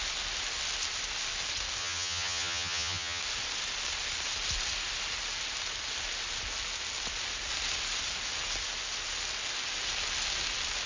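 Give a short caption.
Emergency flare burning with a steady sputtering hiss, swelling and fading as it is swung from side to side.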